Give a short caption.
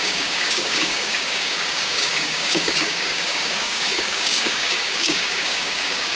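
Kitchen knife slicing a raw peeled potato into long strips against a wooden board, with irregular sharp clicks and taps as the blade cuts through and meets the board, over a steady background hiss.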